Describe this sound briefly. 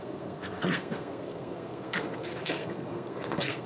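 Small dogs play-fighting, making scattered short dog noises.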